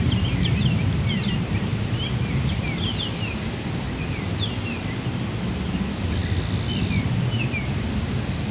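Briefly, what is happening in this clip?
Outdoor ambience of small birds giving many short, quick chirps over a steady low rumble.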